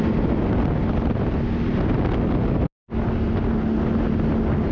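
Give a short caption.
ATV engine running at a steady speed while riding, with wind noise on the microphone.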